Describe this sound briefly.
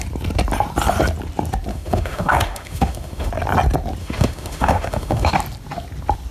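Dog gnawing on an antler chew.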